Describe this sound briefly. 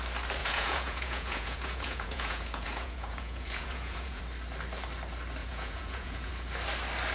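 A plastic bag of dry rice crinkling in the hands as rice is poured from it into a measuring cup, in a few short rustles over a steady low hum.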